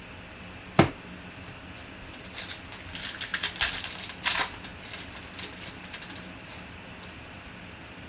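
A single sharp tap about half a second in. Then the foil wrapper of a 2020 Panini Legacy Football card pack crinkles and tears open in a quick flurry for about two seconds, followed by fainter rustling of cards being slid out.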